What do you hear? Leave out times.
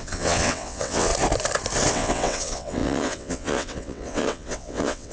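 Close-miked biting and chewing of packed chunks of frozen shaved ice.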